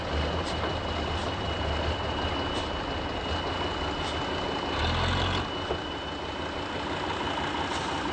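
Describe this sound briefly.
Off-road trial truck's engine running hard.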